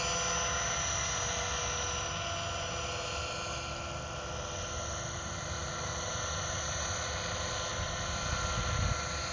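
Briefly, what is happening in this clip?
Scale MD 500D radio-controlled helicopter in flight.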